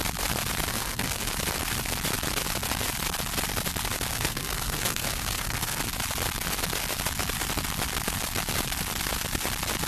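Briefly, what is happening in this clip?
Loud, steady static noise filling the sound track, unchanging throughout, with no speech or other sound heard through it.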